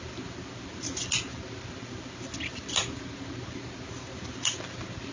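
Gingher applique scissors snipping through vinyl appliqué fabric, trimming close to the stitching: three crisp snips about a second and a half apart.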